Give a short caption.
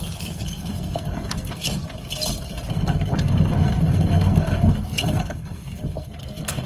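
Clear plastic saucer wheel rumbling as Djungarian hamsters run on it, the rumble swelling and fading, with a few short scratchy rustles of paper bedding.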